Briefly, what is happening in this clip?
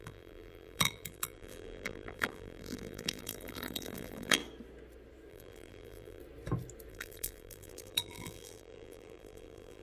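A plastic fork mashing and stirring soaked dog kibble in a bowl, tapping and scraping against the bowl in irregular sharp clicks. A steady low hum runs underneath.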